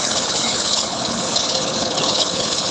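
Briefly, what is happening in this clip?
Homemade sawmill saw cutting through jowar wood, a continuous loud rasp over a steady running tone.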